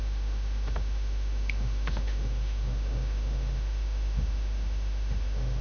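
Steady low electrical hum, with a few light clicks about one and two seconds in.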